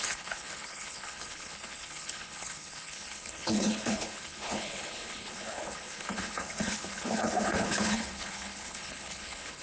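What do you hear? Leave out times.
Chicken pieces in marinade being stirred in a nonstick frying pan with a silicone spatula, with a few knocks against the pan.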